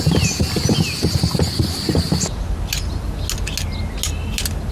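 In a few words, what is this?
abacus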